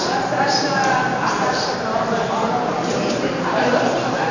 Muzej norosti, Museum des Wahnsinns, Trate, Slovenia - voices
Zgornja Velka, Slovenia, 20 June 2015, 19:57